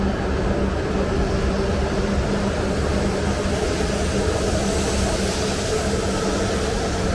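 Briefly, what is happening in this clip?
E5 series Shinkansen train in motion: a steady rumble and rushing noise with a low hum, holding level throughout.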